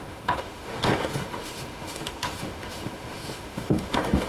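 Irregular metallic clicks and light scraping as a multi-pin circular military connector plug is pushed into its socket and its coupling ring is turned, the loudest click about a second in.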